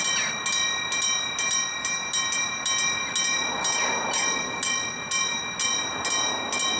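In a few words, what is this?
level crossing bell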